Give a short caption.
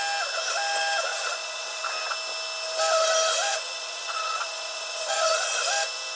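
DIY CNC router cutting oak: the spindle runs steadily at about 10,000 rpm with a 1/8-inch four-flute carbide end mill.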